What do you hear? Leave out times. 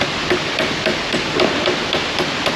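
Hammer pounding a bolt down through a wooden bridge deck plank: a few light taps.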